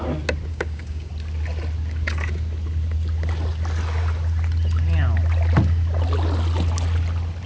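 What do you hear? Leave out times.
A kayak being paddled.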